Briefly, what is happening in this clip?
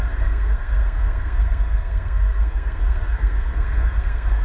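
Tracked Small Unit Support Vehicle (SUSV) travelling steadily along a road: a loud, even engine and track rumble with a faint higher whine above it, unchanging throughout.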